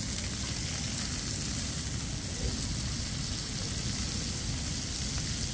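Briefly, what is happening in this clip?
Slices of pork jowl sizzling on a hot seasoned iron griddle: a steady, even hiss over a low rumble.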